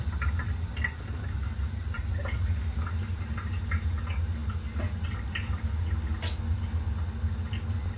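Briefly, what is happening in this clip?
Thin stream of tap water running from a faucet into a stainless steel sink, with many small scattered ticks and drips, over a steady low hum.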